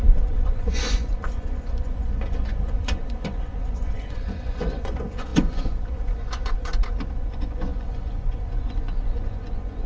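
Mazda 12A two-rotor rotary engine of a 1973 second-generation Luce, just started and running at idle: a steady low rumble with many irregular sharp ticks.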